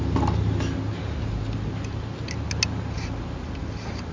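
Small metallic clicks and ticks of hands and a tool working the breaker points inside an open tractor distributor while the point gap is set, the sharpest a quick cluster of three near the middle. Under them, a low hum fades away over the first second and a half.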